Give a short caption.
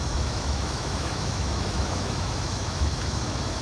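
Steady outdoor background noise: an even hiss over a fluttering low rumble.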